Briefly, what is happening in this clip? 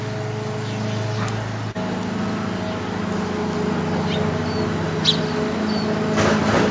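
Steady low mechanical hum of a running motor.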